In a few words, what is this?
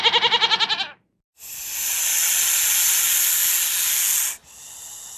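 goat, snake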